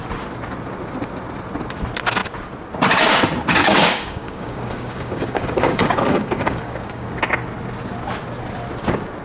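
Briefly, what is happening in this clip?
Tool clatter from car reassembly work: scattered clicks and knocks.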